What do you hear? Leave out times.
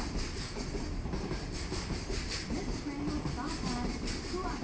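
Freight train's container wagons rolling past at close range, steel wheels clicking steadily over the rail joints.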